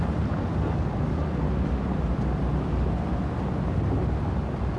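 Steady low engine rumble of a heavy truck and a bus crawling through a muddy, washed-out section of road.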